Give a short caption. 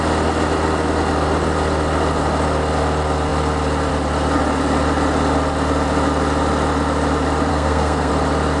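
Honda Cross Cub CC110's 109 cc single-cylinder four-stroke engine running steadily at cruising speed, heard from the rider's seat with wind and road noise around the helmet.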